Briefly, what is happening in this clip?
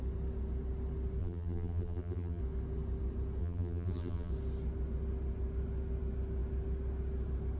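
Steady low rumble and hum of a road vehicle heard from inside while it moves slowly in traffic.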